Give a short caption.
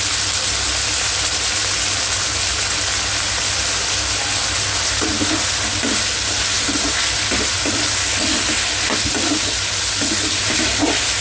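Chicken and vegetables frying in a hot pan, with a steady sizzling hiss.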